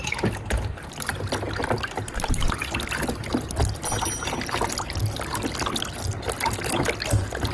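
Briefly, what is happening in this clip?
Wire whisk beating runny batter in a plastic bowl.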